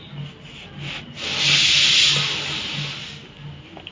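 A hissing rush of noise that swells about one and a half seconds in, peaks, and fades away over roughly two seconds.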